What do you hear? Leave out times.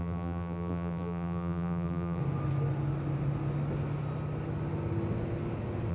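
KiHa 201 diesel railcar running.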